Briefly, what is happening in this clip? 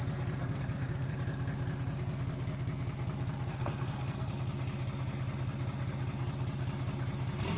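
Volvo Penta D6-350 marine diesel engine, a turbocharged inline six, running on a test stand: it idles with an even pulse.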